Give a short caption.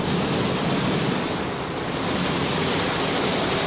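Automatic rollover car wash running: rotating nylon brushes scrubbing a car under spraying water, giving a steady, noisy rush with a low machine hum.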